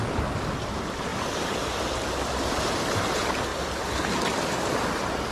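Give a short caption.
Sea waves washing in, with wind buffeting the microphone.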